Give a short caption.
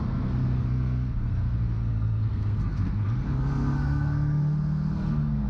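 Ford Escort Mk1 engine heard from inside the cabin, pulling on the road with the revs rising and falling again and again.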